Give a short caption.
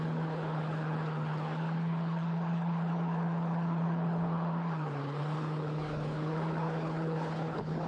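Kawasaki SX-R 1500 stand-up jet ski's four-stroke four-cylinder engine running at steady high revs over the rush of water along the hull.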